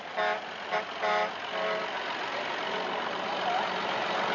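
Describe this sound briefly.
Vehicle horn honking.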